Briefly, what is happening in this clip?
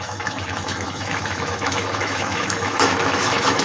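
Metal spatula stirring a thin potato and soya-chunk curry in a metal kadhai: the gravy sloshes while the spatula scrapes and knocks against the pan, with sharp clicks now and then.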